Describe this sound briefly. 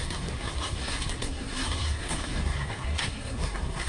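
Light rustling and small clicks of packaging being handled in a cardboard box.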